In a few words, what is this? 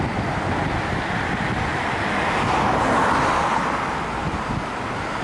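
road traffic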